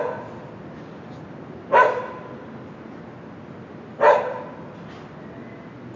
a, Diagonal 39b Sur, Bogotá, Colombia - Park N ° 1 New Villa mayor
Neighborhood Park No.1 New Villa mayor. We can hear the sound of the night city, very close by the neighborhood watchman who circulates through the neighborhood on a cycle with his whistle, we can hear some people talking very far away and a dog barking.
16 May 2021, 21:00